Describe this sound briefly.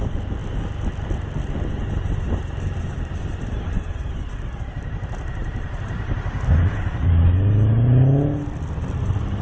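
Cagiva Navigator motorcycle's V-twin engine running under way, with wind noise on the microphone.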